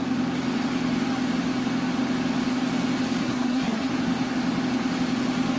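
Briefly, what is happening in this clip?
Boat's inboard engine running steadily under way, a constant low hum that holds an even pitch and level throughout.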